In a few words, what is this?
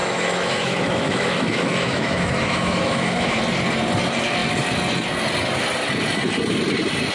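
rotary hammer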